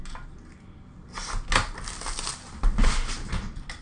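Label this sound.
card pack wrapper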